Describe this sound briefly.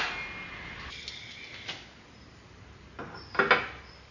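A hammer striking a steel press-fit part of a Bobcat skid steer's variable speed drive, tapping it onto its shaft.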